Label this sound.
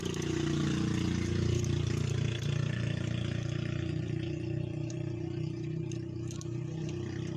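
engine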